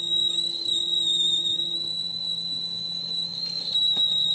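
Metal lathe turning a steel tractor axle part, with the cutting tool giving off a steady, high-pitched whistle over a low machine hum. A brief click comes near the end.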